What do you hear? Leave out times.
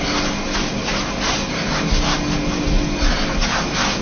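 Hands rolling yeast dough into a rope on a floured work surface: soft, repeated rubbing strokes of palms and fingers over the dough and flour.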